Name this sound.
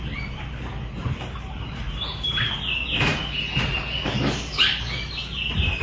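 bird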